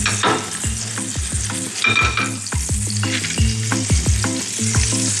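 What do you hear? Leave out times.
Butter sizzling and crackling in a non-stick frying pan, with a fork clicking repeatedly against a metal bowl as beaten eggs are stirred.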